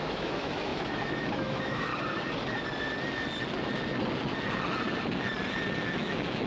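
Old runaway bus rattling and rumbling along at speed, with short recurring high squeals from its wheels.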